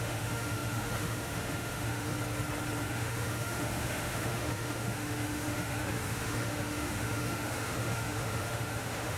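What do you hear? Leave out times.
Lexion combine harvester cutting and threshing rice: a steady engine and machinery drone with a constant hum and a higher steady whine over it.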